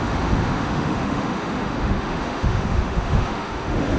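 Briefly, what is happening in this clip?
Wind buffeting the microphone with a steady low rumble over the wash of surf breaking on the beach.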